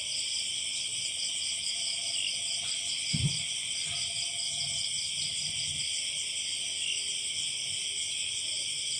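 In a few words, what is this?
crickets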